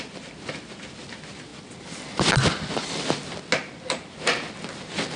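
Small metal clicks and ticks as a threaded bar-end insert is screwed into a motorcycle handlebar end by hand and then turned with a long Allen key. One louder metallic knock comes about two and a half seconds in, followed by a few sharper clicks as the key works the insert.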